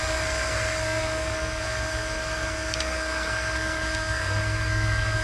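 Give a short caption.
GX CS2 portable 12-volt PCP air compressor running while it fills an air rifle.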